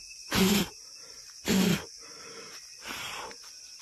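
A man's breath: two loud, sharp puffs close to the microphone about a second apart, then a softer one, as he reacts to a spider on his hand.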